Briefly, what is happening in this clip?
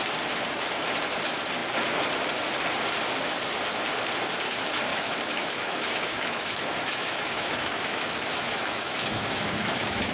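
Heavy tropical downpour: a steady, dense hiss of rain pouring onto pavement and shrubs.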